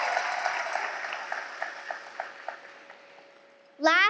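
Audience applause dying away, thinning out to a few scattered single claps before it fades out.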